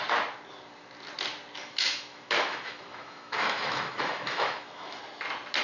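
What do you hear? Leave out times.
Small metal bolts and hardware clinking and clattering on a workbench as they are sorted and handled by hand, in irregular clicks and short rattles with a few louder knocks.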